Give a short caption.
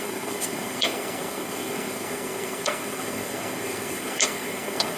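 Wooden knitting needles clicking faintly as stitches are worked: about seven short, irregular clicks over a quiet room with a faint steady hum.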